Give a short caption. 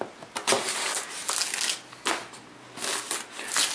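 Clear plastic shrink-wrap on a cardboard box being cut and pulled away: irregular crinkling and scratching with a few sharp clicks.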